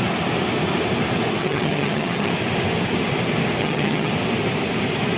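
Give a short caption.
Waterfall's rushing water, a steady dense rush.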